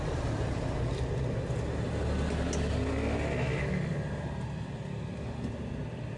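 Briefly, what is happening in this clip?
Car driving, heard from inside the cabin.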